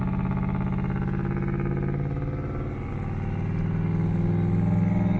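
Twin-turbo 427 cubic inch LS-based V8 of a Buick Skylark, heard from inside the cabin while driving: a steady engine drone that eases slightly about halfway, then builds gradually.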